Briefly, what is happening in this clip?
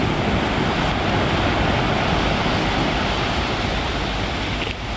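Small waves washing in and out over a sandy shore in shallow water: a steady rush of surf.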